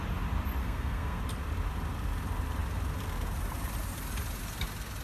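Dutch automatic level-crossing half-barriers rising after the train has passed, over a steady low rumble. A single sharp click comes about one and a half seconds in, and a fainter tick near the end.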